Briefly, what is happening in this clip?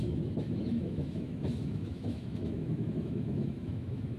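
Passenger train rolling on the track: a steady rumble with irregular wheel clicks over rail joints.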